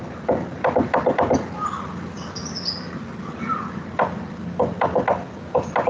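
Sharp plastic clicks from a computer being worked to scroll a web page. There is a quick run of about seven clicks in the first second and a half, and another run of five or six near the end.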